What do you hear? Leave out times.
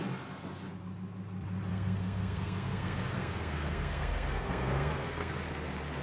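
Chevrolet Camaro engine starting.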